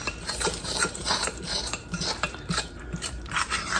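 Metal fork scraping and clicking irregularly against a glass mixing bowl while stirring flour, powdered sugar and melted butter into a crumbly shortbread-style dough.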